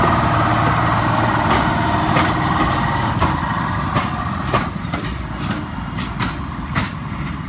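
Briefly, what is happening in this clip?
Budd Rail Diesel Car passing close by, its engine and wheels rumbling over the rails, with wheel clicks thinning out as it moves away. After a lull, its multi-note air horn sounds two long blasts and a short one.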